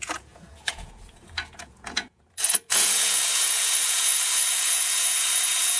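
Cordless ratchet undoing a 10 mm pinch bolt on a strut bracket. A few light ratchet clicks come first as it is fitted to the bolt. About two and a half seconds in its motor runs steadily with a whine for nearly four seconds, spinning the bolt out, then stops suddenly.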